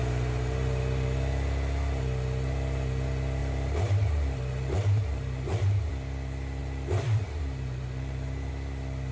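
Kawasaki Z900's inline-four engine idling through its stock exhaust, with four quick throttle blips in the middle. The sound stops shortly before the end.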